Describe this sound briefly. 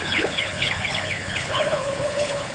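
A small bird singing: a quick run of about a dozen short, high notes, each dropping in pitch, over faint outdoor background.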